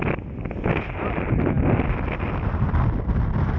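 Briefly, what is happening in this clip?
Heavy wind buffeting the microphone of a small boat running at speed through choppy water, with the hull splashing through the chop.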